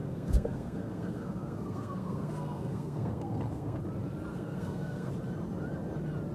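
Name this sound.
police siren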